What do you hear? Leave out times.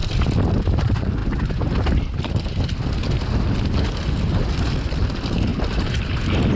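Wind buffeting the microphone on a descending mountain bike, mixed with the tyres running over rocky dirt and the bike rattling and knocking on the rough trail.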